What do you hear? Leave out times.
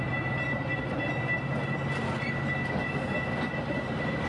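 Metra stainless-steel bilevel commuter coaches rolling past close by, their wheels clicking over the rail joints.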